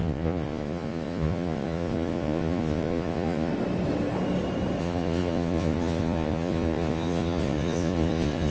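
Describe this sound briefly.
New York subway J train heard from inside the car as it pulls out of an elevated station and gathers speed. Its running noise grows slowly louder.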